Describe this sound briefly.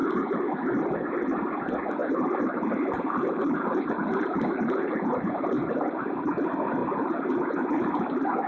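A steady rushing noise at an even level throughout, with no distinct events.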